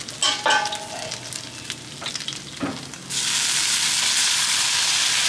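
Chillies and garlic sizzling in oil in a hot steel wok, a metal spatula scraping against the pan a few times. About halfway through the sizzle jumps suddenly to a loud, steady hiss as liquid seasoning sauce is poured into the hot wok.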